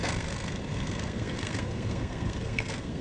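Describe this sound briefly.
Steady wind rush on a handlebar-mounted camera with bicycle tyre noise on a wet road while riding.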